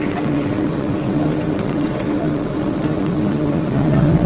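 The cab of a SOR NB 12 City bus, its engine running with a steady tone and a few light rattles and clicks; the low engine rumble grows stronger near the end as the bus pulls away.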